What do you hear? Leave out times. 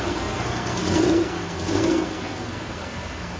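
Classic cars driving off one after another at low speed. Their engines run and rev up and down as each car pulls away past the listener.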